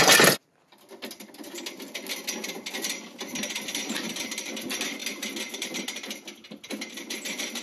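Roll of woven-wire fence turning on a pipe axle as it is pulled along the ground, a continuous fine rattling and clicking that starts about half a second in.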